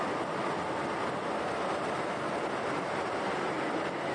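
Propeller airliner engines and rushing air heard from inside the cabin as a steady, even noise.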